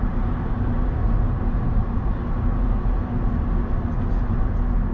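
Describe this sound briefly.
Steady low rumble of a road vehicle driving.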